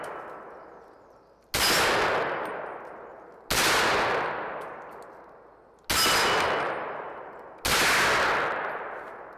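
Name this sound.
rifle gunshots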